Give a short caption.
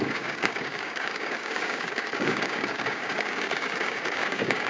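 Steady rain falling on a car's roof and windshield, heard from inside the cabin, with scattered sharp ticks of drops.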